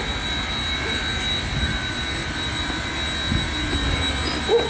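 A standing 2-6-6-2 steam locomotive at rest, giving a steady hiss with a thin, constant whine over a low rumble. A couple of small knocks come about three and a half seconds in.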